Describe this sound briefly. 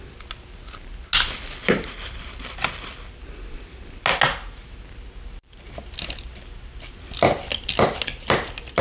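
Metal hand tools and parts clinking and knocking on an automatic transmission while bolts are being removed.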